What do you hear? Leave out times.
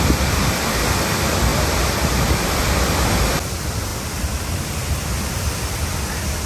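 Steady rushing of a large waterfall, Chatterbox Falls in full flow, its tone shifting abruptly a few times.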